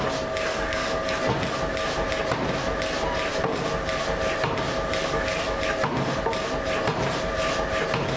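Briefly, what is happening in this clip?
Glowing hot steel block being forged round under a rapid, even run of hammer blows.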